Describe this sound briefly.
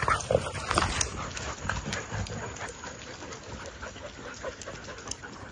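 A pack of dogs panting while they trot on an asphalt road.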